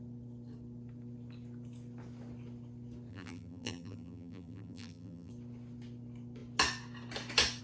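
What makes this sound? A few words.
cutlery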